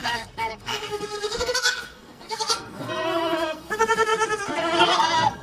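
Flamingo honking briefly at the start, then a lamb bleating several times, long quavering bleats of about a second each.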